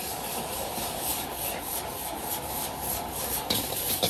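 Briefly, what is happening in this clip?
Metal spatula scraping and clanking against a wok as egg noodles are stir-fried and tossed, in irregular clusters of sharp strikes, over the steady roar of the stove's burner flame.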